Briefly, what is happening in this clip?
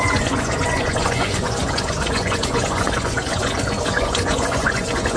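Potato curry gravy bubbling at a boil in a kadai: a steady, even bubbling hiss with small pops scattered throughout.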